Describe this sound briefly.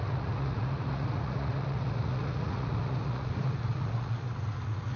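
Snowmobile engine running steadily under way, a constant low drone, heard from the rider's helmet.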